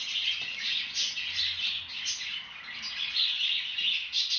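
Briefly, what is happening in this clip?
Caged common nightingales chirping continuously, a dense run of short high-pitched notes in quick succession.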